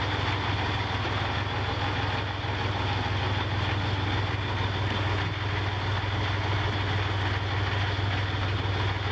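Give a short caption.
Fire truck engine idling steadily, a deep even hum under a wide, level noise.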